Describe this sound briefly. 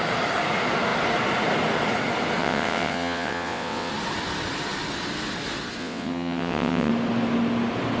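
Tokaido Shinkansen bullet trains (700 and N700 series) running through a station at speed, a loud steady rushing noise over the hiss of track sprinklers spraying water on the snow.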